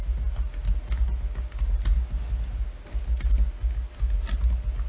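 Typing on a computer keyboard: faint, irregular key clicks in short runs with brief pauses, as numbers in code are edited.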